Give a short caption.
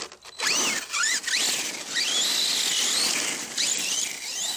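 ARRMA Kraton 6S RC truck's brushless electric motor and drivetrain whining under throttle, the pitch rising and falling repeatedly, with the tyres churning the gravel and dirt.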